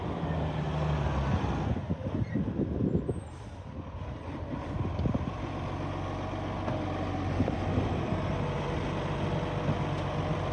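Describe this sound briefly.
Acco side-loader garbage truck with its diesel engine running, an air brake hissing, as its hydraulic arm grabs a wheelie bin and lifts it to tip into the body.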